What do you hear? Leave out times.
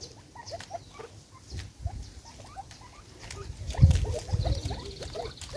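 Natal spurfowl pecking seed from a feeder on a wooden log: a steady patter of small beak taps, with a few louder knocks.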